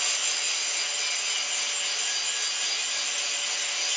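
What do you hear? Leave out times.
Angle grinder grinding metal.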